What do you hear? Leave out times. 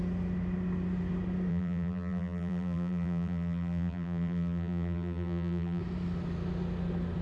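Off-road vehicle's engine running steadily at low speed while being ridden.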